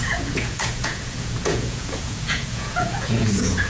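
Classroom background while students work a problem: faint, indistinct voices and a few sharp light clicks and taps over a steady low hum.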